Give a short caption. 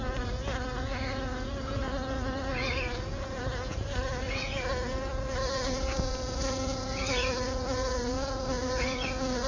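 A flying insect's wings buzzing close by: one continuous droning hum whose pitch wavers slightly, held throughout.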